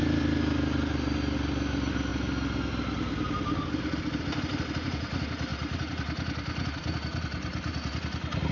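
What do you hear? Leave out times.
Ducati Sport Classic Paul Smart's air-cooled L-twin engine heard while riding.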